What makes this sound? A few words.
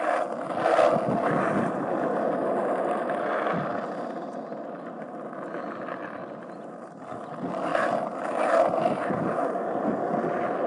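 skateboard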